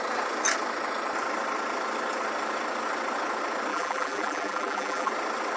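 Fire truck engine running steadily, with a single sharp metal clank about half a second in as the aluminium ladder is handled.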